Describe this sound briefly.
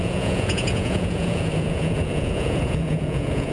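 Race car engine accelerating hard.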